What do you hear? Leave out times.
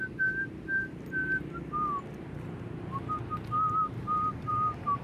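A person whistling a tune in short held notes and phrases.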